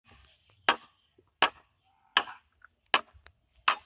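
A machete chopping into a standing bamboo stalk: five sharp, evenly spaced strikes, about three-quarters of a second apart.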